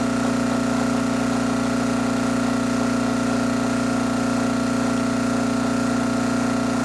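Small electric blower motor humming steadily, a constant drone with a strong low tone and several higher tones above it.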